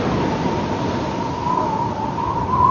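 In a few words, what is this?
music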